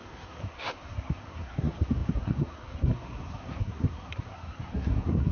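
Wind buffeting the microphone in irregular low gusts that grow stronger near the end, with a light click about half a second in.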